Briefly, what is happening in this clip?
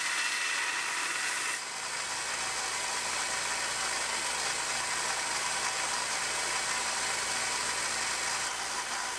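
Narrow belt grinder running, with a steel chisel being ground against the moving belt: a steady hissing grind over the motor's hum. The tone and hiss change abruptly several times.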